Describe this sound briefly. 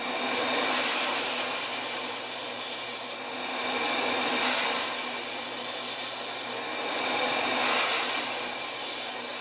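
Upright belt sander running, with the butt end and rubber recoil pad of a wooden rifle stock pressed against the moving abrasive belt: a steady, loud grinding hiss as pad and wood are sanded to shape.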